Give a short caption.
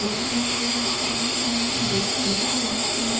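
4-inch angle grinder with a cup wheel grinding old adhesive off a concrete subfloor, running steadily with its pitch wavering slightly as it is pushed across the surface. A Hilti vacuum runs along with it, drawing off the dust through a hose on the grinder.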